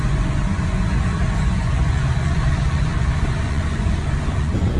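Steady low rumble of a car's engine and tyres on pavement while driving at an even speed, heard from inside the cabin.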